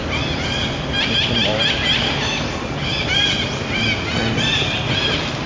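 Many short, high-pitched chirping animal calls, several overlapping and repeating throughout.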